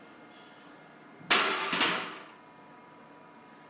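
Loaded barbell being racked on a bench press: two metal clanks about half a second apart as the bar and its plates hit the rack hooks, ringing briefly after the second.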